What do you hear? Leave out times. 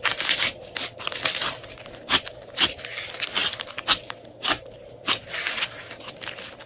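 Hands kneading, stretching and pressing a large mass of glossy slime: a continuous sticky crackling and clicking as it is pulled and squeezed.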